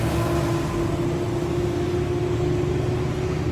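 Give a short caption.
A motor vehicle engine running steadily nearby.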